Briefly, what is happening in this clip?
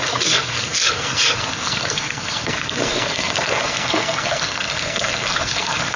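River water lapping and trickling at the bank.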